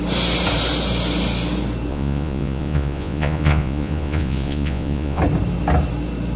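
A silicone spatula stirring thick sauce in a frying pan: a short hiss in the first second or two, then scattered soft clicks and taps against the pan, over a steady low hum.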